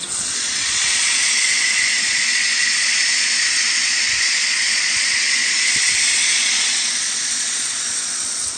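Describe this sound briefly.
Compressed air hissing from the automatic-tool-changer spindle of a STYLECNC STM8080 CNC router, the air blast of a tool change.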